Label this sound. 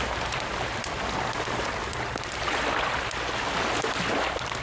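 waves and campfire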